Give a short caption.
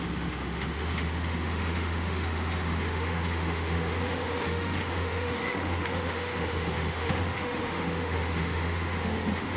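Caterpillar hydraulic excavator's diesel engine running under load as it digs and loads.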